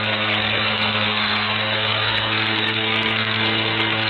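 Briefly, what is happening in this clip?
Electric motor and propeller of a HobbyZone Super Cub LP radio-controlled plane in flight, heard close from an onboard camera with wind rush.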